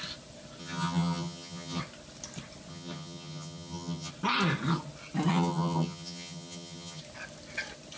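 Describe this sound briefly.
A Shiba Inu puppy vocalising in a run of short whining, grumbling calls, the Shiba's 'talking', over a steady low hum.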